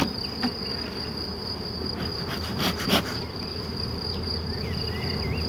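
Honeybees humming over an open hive, under a steady high-pitched insect trill. A cluster of clicks and knocks comes about two and a half seconds in as a bee smoker is picked up and handled.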